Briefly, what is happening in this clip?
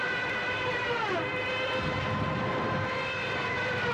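A siren sounding.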